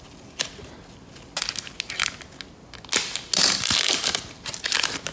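A trading-card pack wrapper being crinkled and torn open by hand, in bursts of crackling. The loudest tearing comes about three to four seconds in.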